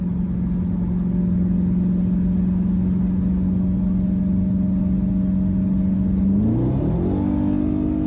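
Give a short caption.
A Dodge Charger's 392 (6.4-litre HEMI) V8 droning steadily inside the cabin at cruising speed.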